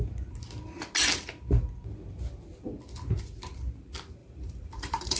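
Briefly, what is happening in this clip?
Plastic chocolate-bar wrappers crinkling and tearing as they are handled and opened by hand.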